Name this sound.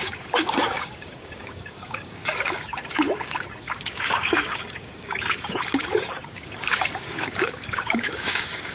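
water splashing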